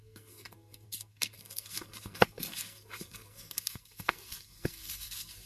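Plastic shrink wrap being cut with scissors and peeled off a cardboard box, crinkling and tearing, with a few sharp clicks, the loudest about two seconds in.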